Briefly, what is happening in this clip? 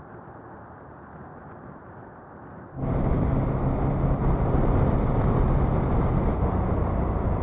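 Mercedes-AMG SL's twin-turbocharged V8 running on the road.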